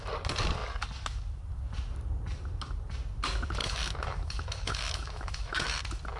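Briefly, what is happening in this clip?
Paintball markers firing.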